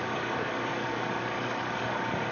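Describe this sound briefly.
An engine running steadily, an even hum that does not change.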